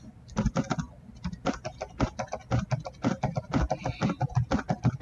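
Typing on a computer keyboard: rapid, irregular key clicks that start about half a second in and go on steadily.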